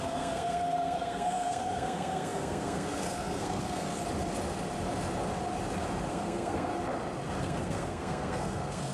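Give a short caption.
Hanshin 5500-series electric commuter train pulling out of a station.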